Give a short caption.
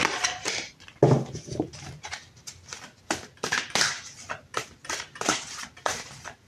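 A deck of tarot cards being shuffled by hand.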